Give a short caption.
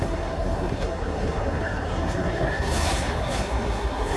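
Chicago and North Western SD40-2's 16-cylinder EMD 645 diesel running, heard from inside the cab, with the wheels rolling on the rails beneath.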